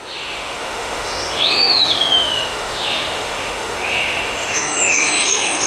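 Birds singing and calling over a steady outdoor hiss, with a clear falling whistle about two seconds in and a run of overlapping chirps later on.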